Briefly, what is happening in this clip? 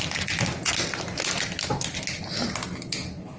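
Foil wrapper of a Pokémon TCG Astral Radiance booster pack crinkling as it is opened by hand.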